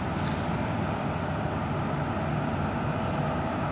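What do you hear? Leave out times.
Boeing 737 MAX 8's CFM LEAP-1B jet engines running steadily as the airliner rolls out after landing: an even noise with a faint steady whine.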